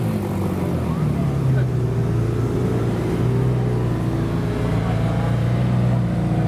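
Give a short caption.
McLaren 720S twin-turbo V8 through a Boden Stage 2 titanium full exhaust, running at low revs as the car creeps forward.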